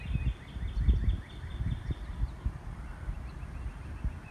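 Wind buffeting the microphone in irregular gusts. A bird calls in a fast run of repeated chirps for about the first half, then briefly again near the end.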